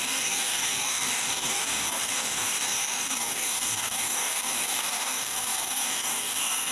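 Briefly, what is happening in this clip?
Large sawmill band saw running and ripping long mahogany planks.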